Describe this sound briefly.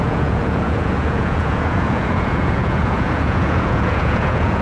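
Airbus A380's jet engines running with a steady rumble.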